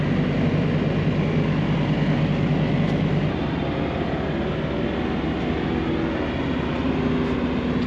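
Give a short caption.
Steady machinery hum holding several fixed tones.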